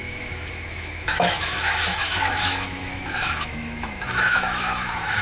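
A metal spoon stirs rice and millet flakes in hot milk in a stainless steel pot, with irregular scraping and swishing strokes. A sharp metallic clink rings out about one and a half seconds in.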